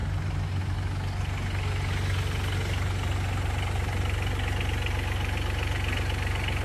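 Rice transplanter's engine running steadily with a fast, even chugging.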